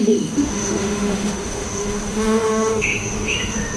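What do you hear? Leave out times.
Jate'i stingless bees (Tetragonisca angustula) buzzing as they fly around their nest entrance, a soft low hum that swells and fades, over a steady high insect trill.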